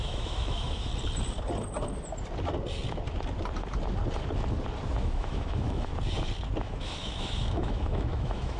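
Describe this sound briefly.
Wind buffeting a bike-mounted camera's microphone over the steady rattle of a cyclocross bike riding rough ground, with many small knocks and clicks. A higher buzzing hiss comes and goes several times.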